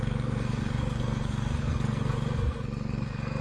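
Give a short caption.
Petrol engine of a walk-behind tractor running steadily while it pulls a mouldboard plough through soft soil.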